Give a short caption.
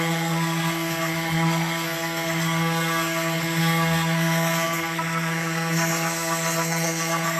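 Electric random orbital sander running steadily on a wooden tabletop. A constant motor hum at one unchanging pitch, with the hiss of the sanding pad on the wood.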